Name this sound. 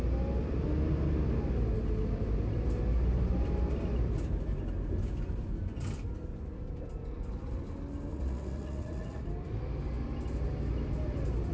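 bus engine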